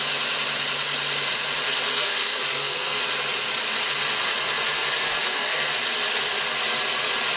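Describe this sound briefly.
Cuttronix CM-10S3 3.0 kW single-phase electric core drill motor running steadily under load, turning a 200 mm core bit as it drills down into the block: an even motor hum with a strong hiss from the cutting.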